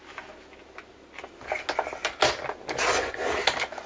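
Sliding paper trimmer cutting a strip of patterned paper: a sharp click about two and a half seconds in, then a short rasp as the blade head slides along the rail.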